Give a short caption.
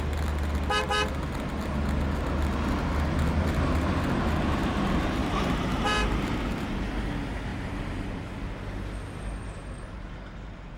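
City road traffic with a low engine rumble, and a car horn tooting.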